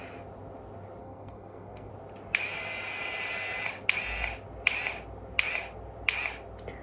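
Beach Waver rotating curling iron's small motor turning the barrel in short runs, each started by a button click: one longer run about 2.4 s in, then five short ones in quick succession as hair is wound onto the barrel.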